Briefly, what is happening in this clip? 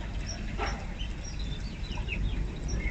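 Bird-bath fountain trickling and dripping steadily into its basin, with a few splashes as a bird steps into the water to bathe, and faint short bird chirps.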